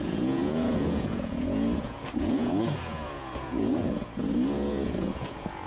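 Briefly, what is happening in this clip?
Beta 300 two-stroke enduro motorcycle engine revving up and down over and over as it is ridden along a trail.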